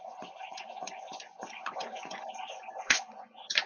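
Hand pump inflating a bicycle tyre: a run of small irregular clicks over a faint steady tone, then two sharp clicks, one about three seconds in and one near the end.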